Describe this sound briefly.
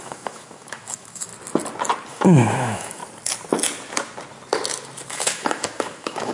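A tightly glued packaging box being torn and crumpled open by hand: scattered sharp rips and crackles.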